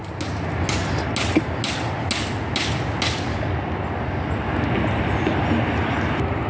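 A steady low rumbling noise with a few brief clicks in the first half.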